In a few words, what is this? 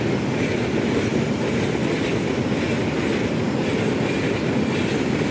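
freight train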